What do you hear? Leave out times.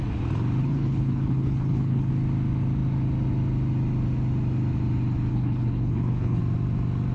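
1996 Harley-Davidson XLH883 Sportster's air-cooled 883 cc V-twin running at a steady road speed.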